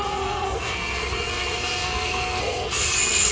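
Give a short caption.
Electric motors and gearboxes of a radio-controlled Huina excavator whining as its arm and turntable are worked. The pitch shifts up and down and the whine breaks off briefly several times.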